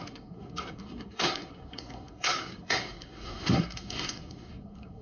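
Hard plastic clacks as a plastic airflow shroud is handled and fitted inside a desktop computer case: four sharp knocks spread over a few seconds.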